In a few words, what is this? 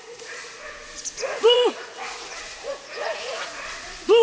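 calls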